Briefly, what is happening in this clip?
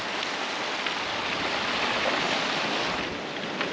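Sea waves surging and washing up a stony bank.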